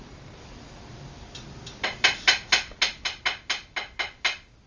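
A quick, even run of about a dozen sharp clicks, roughly five a second, starting about two seconds in and growing fainter toward the end.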